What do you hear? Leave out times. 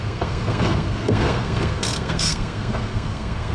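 Small metallic clicks and scrapes of a Torx T30 bit being turned by hand to undo a 12-volt battery's terminal bolt, over a steady low rumble.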